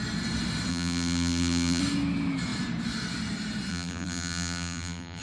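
Peterbilt 320 garbage truck's diesel engine running, revving up about a second in and settling back down, with a thin, steady high-pitched whine over it.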